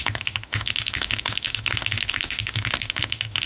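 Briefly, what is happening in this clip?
Steady, fast typing on a Wind X65 custom mechanical keyboard with Bingsu linear switches, GMK Serika 2 keycaps and a carbon fibre plate: a dense run of clacky keystrokes, broken by a few brief pauses.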